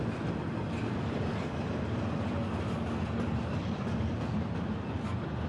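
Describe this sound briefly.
Double-stack container train's well cars rolling past, a steady rumble of steel wheels on the rails with a few faint clicks.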